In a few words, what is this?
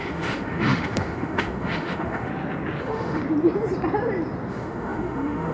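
footsteps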